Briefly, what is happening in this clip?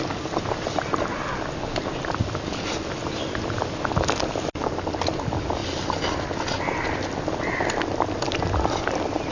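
Thin curry gravy boiling faintly in an aluminium kadai, with many small scattered pops of bursting bubbles.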